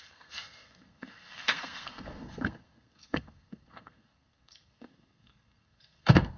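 Gear being handled in a pickup truck bed: scattered rustling and clattering, then one heavy thump about six seconds in, followed by a few light knocks.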